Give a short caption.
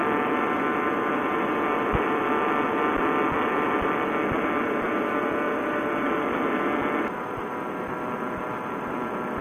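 Single-cylinder two-stroke paramotor engine (Vittorazi Moster) running steadily at cruising power in flight, a constant drone.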